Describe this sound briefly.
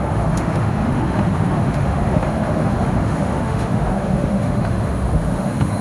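Steady rumble and rattle of a 10¼-inch gauge miniature railway train running along the track, heard from on board, with a few sharp clicks through it.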